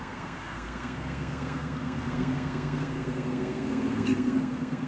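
A motor vehicle passing close by: a low engine hum that swells over a few seconds and then fades.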